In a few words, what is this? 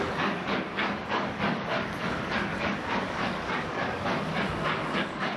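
steam locomotive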